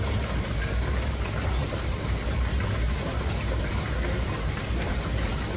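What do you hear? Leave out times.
Pressure canner under pressure on the stove: a steady low rumble of water boiling inside, with a few faint ticks.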